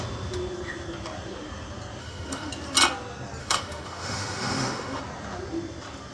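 Green metal wire rabbit cage clinking as rabbits move about inside: two single clicks near the middle and a quick cluster of clicks and rattles near the end.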